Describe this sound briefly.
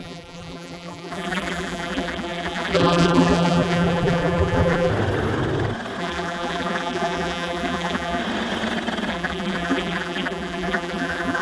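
Mi-28N attack helicopter heard from the cockpit: a steady rotor and turbine drone with a low hum.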